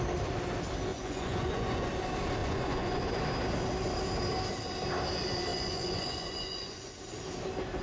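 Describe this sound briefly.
The lead locomotive's horn, on a Norfolk Southern GE Dash 9-40CW, sounds as it passes close by: a long blast.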